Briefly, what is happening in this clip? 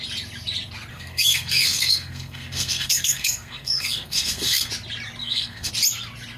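Rosy-faced lovebirds calling.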